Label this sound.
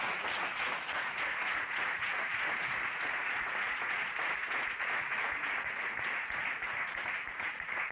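crowd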